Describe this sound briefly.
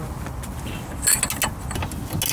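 Socket ratchet clicking in short bursts as it backs out a crossmember bolt.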